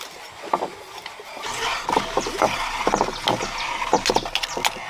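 Watermelon juice splashing and sloshing, with many small knocks and clicks of handling, setting in about one and a half seconds in.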